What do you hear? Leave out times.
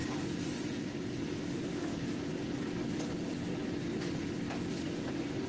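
Steady hum of a kitchen exhaust fan under cooking sounds.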